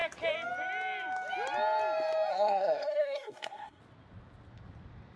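Several high-pitched voices shouting and calling over one another, each call rising and falling in pitch, for about four seconds; then it stops suddenly, leaving faint outdoor background noise.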